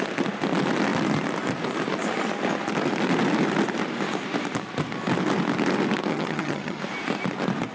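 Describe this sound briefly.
Large aerial fireworks display in a dense barrage: many shells bursting together, making a continuous stream of overlapping bangs and crackles.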